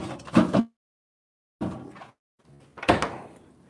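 Refrigerator door being opened and shut while drinks are put inside: three short bursts of knocking and rattling with dead silence between them.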